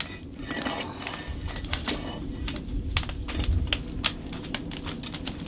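Wood fire in a raku kiln crackling and popping in quick, irregular clicks over a low rumble of the burning fire.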